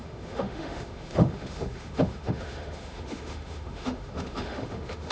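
A wet Scotch-Brite scouring sponge scrubbing a carbon-blackened car exhaust tip, the pad rubbing on the metal in uneven strokes.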